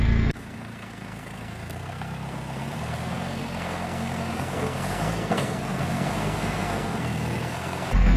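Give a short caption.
Land Rover Perentie 110's Isuzu 3.9-litre four-cylinder diesel running at low revs as it crawls up a tight rock chute.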